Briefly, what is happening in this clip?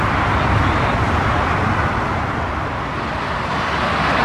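Jet airliner engine noise: a steady rumble from a narrowbody airliner rolling out on the runway after landing.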